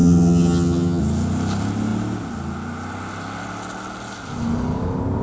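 Audi SQ7's V8 TDI diesel engine accelerating hard as the SUV pulls away, the sound fading over the next few seconds. About four and a half seconds in, the engine note grows louder again.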